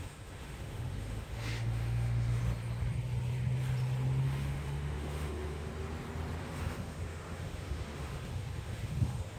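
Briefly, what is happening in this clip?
Footsteps on grass and handling noise from a hand-held phone being carried.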